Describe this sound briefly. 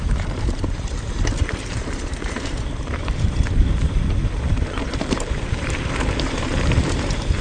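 Orbea Alma hardtail mountain bike riding over gravel and dirt trail: a steady low rumble of tyres on the ground with frequent small clicks and rattles from stones and the bike.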